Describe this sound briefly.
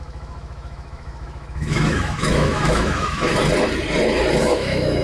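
Suzuki Burgman scooter engine idling through a custom-made stainless steel muffler.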